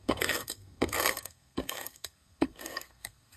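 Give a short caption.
Adhesive tape runner drawn across cardstock in several short strokes, with light handling of the paper.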